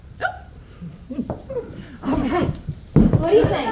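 Short high yelping vocal sounds from a performer struggling into a robe, then audience laughter breaking out suddenly about three seconds in and growing louder.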